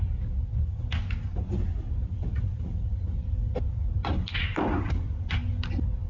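Scattered sharp clicks of snooker balls and cue: the cue tip striking the cue ball and balls knocking together, with a quick cluster a little past halfway, over a low steady hum.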